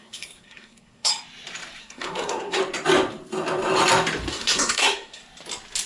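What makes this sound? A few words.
power tool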